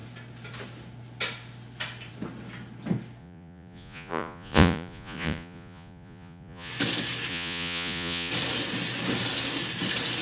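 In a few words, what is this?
kitchen faucet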